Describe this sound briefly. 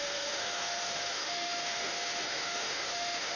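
Handheld electric paint sprayer running steadily with a whirring whine as it sprays finish.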